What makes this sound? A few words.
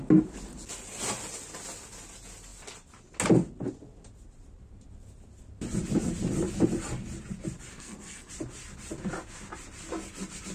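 wastebasket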